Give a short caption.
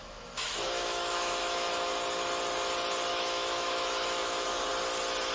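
Pressure washer jet blasting a rusty steel plate on a concrete floor: a loud, steady hiss of spray with a steady droning hum from the machine underneath.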